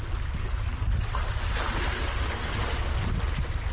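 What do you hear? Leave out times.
Wind buffeting the microphone over sea waves washing against a seawall, a loud steady rush with a heavy low rumble.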